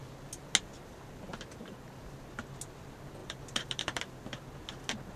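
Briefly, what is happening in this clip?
Hands rolling and pressing modelling clay on a wooden tabletop: light, irregular taps and clicks in small clusters, over a steady low hum.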